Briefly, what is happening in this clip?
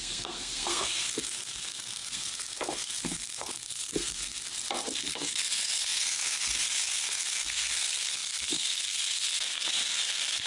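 Oil sizzling and crackling in a nonstick frying pan as abalone and king oyster mushroom slices fry in olive oil.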